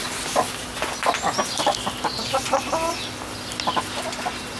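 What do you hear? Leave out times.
Backyard hens clucking and giving short calls.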